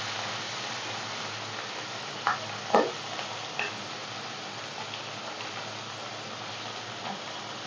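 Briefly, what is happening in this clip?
Whole halua fish frying in hot oil in a wok, a steady sizzle.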